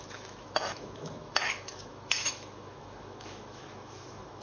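Steel ladle clinking and scraping against a metal pot while soup is ladled into a glass bowl: a few short clinks in the first half, then a louder clatter near the end.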